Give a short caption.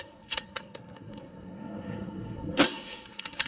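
Rifle fired from beside a parked ute.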